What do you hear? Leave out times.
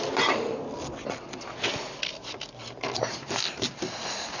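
Scissors cutting through cushion fabric: a long run of irregular snips, with the cloth rustling as it is handled.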